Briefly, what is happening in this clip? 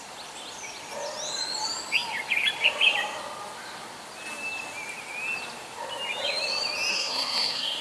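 Red-whiskered bulbuls singing in a duel.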